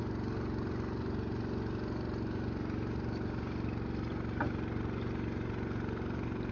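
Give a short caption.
Engine of a small river-crossing passenger boat running steadily at a constant speed.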